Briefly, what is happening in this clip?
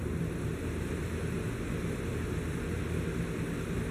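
Steady low mechanical hum with a hiss over it.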